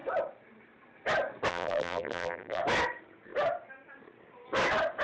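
German Shepherd dog growling and barking close up, in about a dozen short, harsh, loud bursts that come in quick clusters with brief pauses between. It is a hostile, aggressive display.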